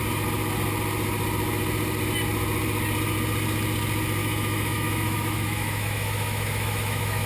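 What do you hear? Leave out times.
Antonov An-2's nine-cylinder radial engine and propeller droning steadily at cruise, heard from inside the cabin in flight.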